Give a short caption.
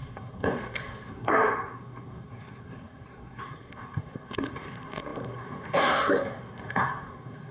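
Boiled chicken pieces being handled in a metal bowl: a few sharp knocks and clatters against the bowl.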